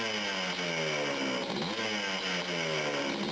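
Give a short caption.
Yamaha Blaster ATV's air-cooled two-stroke single-cylinder engine running through a break-in heat cycle, its freshly rebuilt motor kept off idle.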